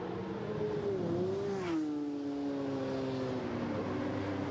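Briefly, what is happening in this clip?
Road-racing motorcycle engines running hard at high revs.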